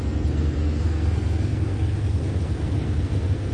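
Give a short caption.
Freight train of tank cars hauled by two GE diesel-electric locomotives working in multiple as it pulls out, giving a steady low engine rumble mixed with the rolling of the wagons.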